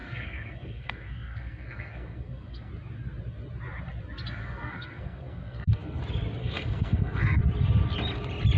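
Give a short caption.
Birds calling repeatedly in short, arched calls over a faint steady outdoor background.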